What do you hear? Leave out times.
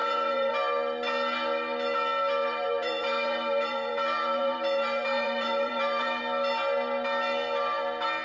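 Church bells pealing in a quick run of strikes, each tone ringing on under the next.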